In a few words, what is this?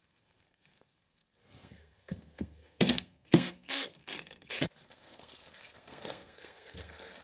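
handling noise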